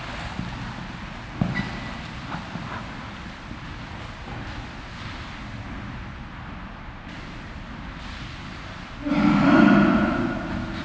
Central Area, Cluj-Napoca, Rumänien - Cluj, old catholic church
Inside the oldest church of the town. The sounds of steps, breathes and some coughing reverbing in the silent big hall.
international city scapes - topographic field recordings and social ambiences